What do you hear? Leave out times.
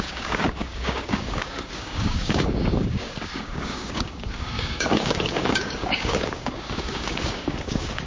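Heavy, old curtain-sider trailer curtain being pushed back by hand, rustling and flapping with sharp cracks and clacks of its strap buckles, while wind buffets the microphone.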